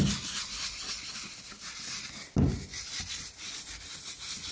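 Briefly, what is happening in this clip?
Applicator pad rubbing cream into the leather upper of a shoe, a soft continuous scrubbing hiss.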